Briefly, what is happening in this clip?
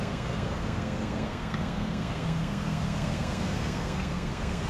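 Traffic on a rain-wet city street.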